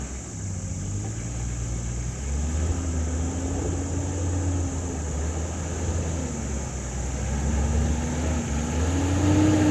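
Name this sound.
car engine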